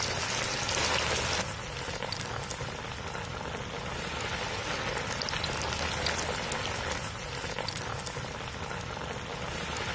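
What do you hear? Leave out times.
A few sharp clicks over a quiet background.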